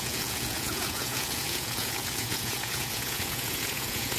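Splash-pad fountain jets spraying up from floor nozzles and splattering back onto wet concrete: a steady hiss of water.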